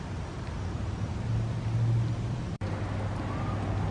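Outdoor street background with a steady low hum of road traffic, cut off very briefly about three quarters of the way through.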